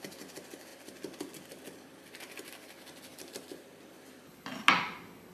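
Serrated bread knife sawing through toasted bread on a wooden cutting board: a run of small, dry crunches of the crust for about four and a half seconds. About four and a half seconds in comes a single louder knock as the knife is set down on the board.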